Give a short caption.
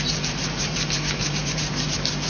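A small cheap paint roller worked quickly back and forth, spreading epoxy resin over a carbon-fibre sheet.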